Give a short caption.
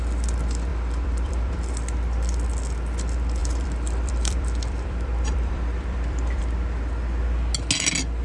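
Chopsticks and fingers clicking and scraping against a ceramic plate and crab shells while crab fat is mixed into rice, a few sharp clicks scattered through.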